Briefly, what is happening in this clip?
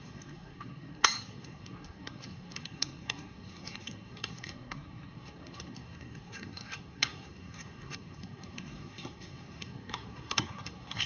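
Plastic parts of an Ocular Max U-01 Stellarus transforming robot figure's leg being handled and fitted together.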